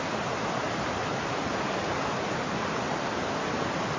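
Fast-flowing creek water rushing steadily, an even unbroken hiss of moving water.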